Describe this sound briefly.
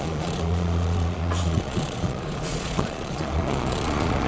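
Heavy gravel truck's engine running as it drives, heard from inside the cab, its note rising and falling as speed changes. Occasional short knocks and rattles.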